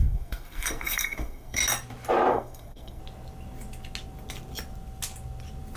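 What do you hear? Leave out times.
Kitchen containers and utensils being handled: scattered clinks, taps and short rustles.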